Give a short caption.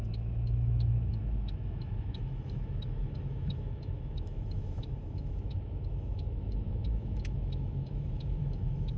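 Car's road and engine rumble heard inside the cabin while driving, steady and low.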